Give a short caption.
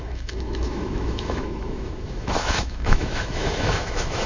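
Close handling noises: fabric rustle and a wet squish of hands working.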